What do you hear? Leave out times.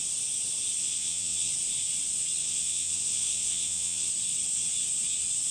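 Many summer cicadas calling together: a steady, high-pitched drone that holds without let-up.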